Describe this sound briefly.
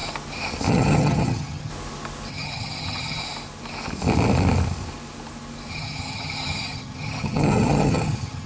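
A sleeping person snoring.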